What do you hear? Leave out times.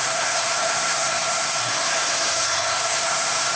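RF45 CNC mill spindle running a 1/8-inch ball end mill at 6800 RPM, steadily 3D-surfacing the front panels of a 1911 slide.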